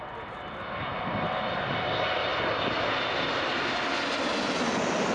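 Boeing 777-200ER airliner on final approach passing low overhead: its jet engine noise swells over the first two seconds, then holds loud and steady, with a thin high whine on top.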